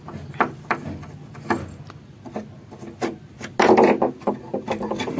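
A metal pull handle being worked loose from a wooden gate with hand tools: scattered light clicks and taps of tool on metal and wood, then a louder scrape about three and a half seconds in.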